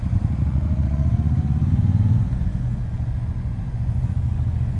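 Triumph Bonneville Speedmaster's 1200 cc parallel-twin engine running under light throttle as the bike pulls away, heard from the rider's seat. About two and a half seconds in the engine note drops and runs quieter as the throttle is eased.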